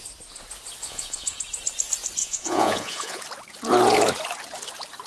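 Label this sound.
bear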